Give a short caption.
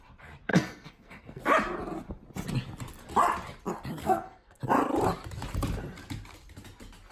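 Small dogs playing with a toy.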